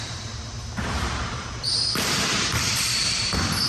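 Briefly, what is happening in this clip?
Basketball bouncing on a court during a pickup game.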